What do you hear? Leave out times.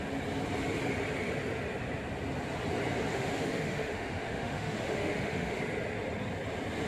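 Electric passenger train pulling in past the platform.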